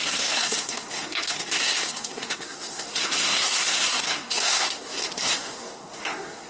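Clear plastic bag crinkling and rustling in quick irregular bursts as it is opened and pulled off an instrument, dying down near the end.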